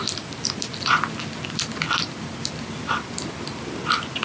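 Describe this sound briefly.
A young Korean shorthair kitten eating wet food from a saucer.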